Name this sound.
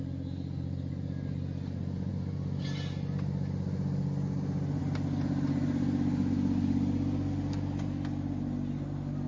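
diesel locomotive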